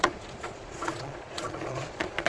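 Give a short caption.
Scattered light clicks and taps of hands working parts and fittings in a car engine bay around the diesel fuel filter, irregular.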